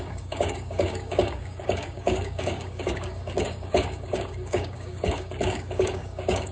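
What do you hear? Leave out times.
American Cocker Spaniel licking the nozzle of a gravity-fed water bottle on its crate, its tongue working the valve in quick clicking laps.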